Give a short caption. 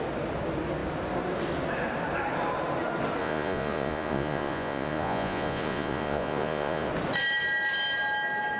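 Spectators in a large sports hall shouting and calling out during an amateur boxing bout, a steady din of voices.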